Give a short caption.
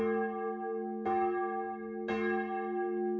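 Swinging bronze church bells from 1922 by KID Jesenice, pealing together.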